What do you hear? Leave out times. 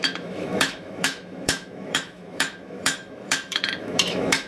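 Hand hammer forging a red-hot steel knife blank on an anvil.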